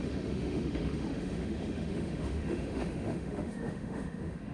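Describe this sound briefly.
Freight train of covered hopper cars rolling past, its wheels rumbling and clattering over the rails. The noise fades steadily as the tail end pulls away.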